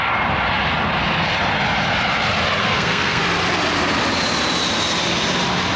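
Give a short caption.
Jet airliner passing low overhead on landing approach.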